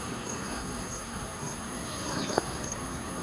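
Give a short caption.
Insects chirring steadily in the grass, a thin high whine with evenly repeated chirps, over open-air ambience.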